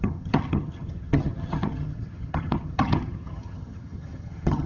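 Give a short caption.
Padel balls being struck with padel rackets and bouncing on the court: a string of sharp pops at irregular spacing.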